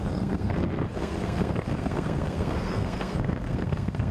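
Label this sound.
drone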